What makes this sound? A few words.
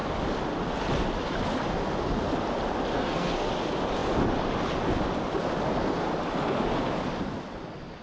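river rapids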